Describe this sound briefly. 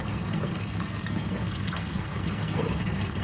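A steady, even rushing noise like running water in the background, with only a faint tick or two.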